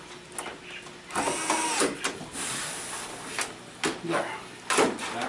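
Cordless electric screwdriver whirring for about a second, about one and a half seconds in, as it drives a screw into the TV's plastic back cover. Sharp clicks and knocks of the tool and hands on the cover come before and after.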